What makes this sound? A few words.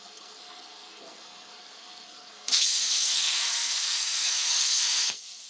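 plasma cutter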